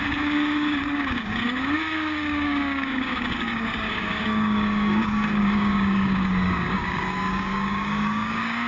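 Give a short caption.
Sport motorcycle engine heard close to its carbon-fibre slip-on exhaust at track speed, loud and steady. Its pitch sinks and climbs slowly several times as engine speed changes.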